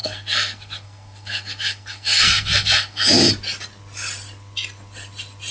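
Chalk pastel scratching across paper in short, quick strokes, faint. About three seconds in comes a louder, sharp breath.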